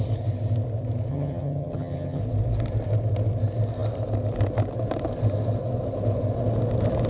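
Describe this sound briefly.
Wind rushing over the microphone of a handlebar-mounted camera on a moving bicycle, mixed with the cyclocross bike's tyres rolling on wet tarmac and occasional small clicks.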